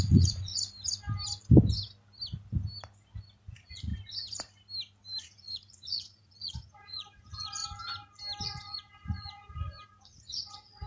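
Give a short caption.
Small birds chirping and tweeting in quick runs of short calls, faint.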